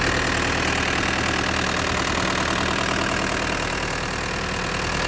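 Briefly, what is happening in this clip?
Case 590SM backhoe's 99 hp turbo diesel engine running steadily at idle.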